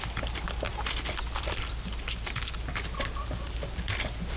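A cat scratching a fallen log, its claws raking the dry wood in a run of irregular, scratchy strokes.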